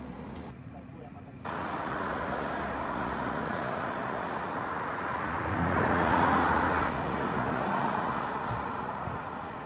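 Road traffic noise, an even rushing sound that swells to its loudest about six to seven seconds in and then eases off.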